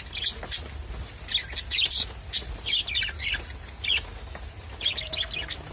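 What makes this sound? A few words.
budgerigar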